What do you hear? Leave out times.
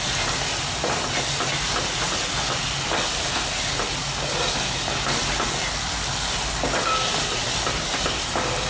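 Minced mutton with tomatoes frying on high heat in a non-stick kadai, sizzling steadily, while a wooden spatula stirs it with irregular scrapes and knocks against the pan.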